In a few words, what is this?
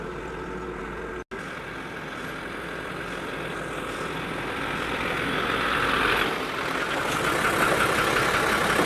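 truck engine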